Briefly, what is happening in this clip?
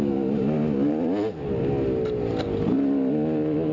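Honda CR250 two-stroke single-cylinder dirt bike engine revving up and down continually as it is ridden along a trail, the pitch rising and falling with each twist of the throttle and change of gear.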